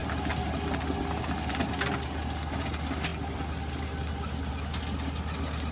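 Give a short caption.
Scorpion 500 land drainage machine's engine running steadily.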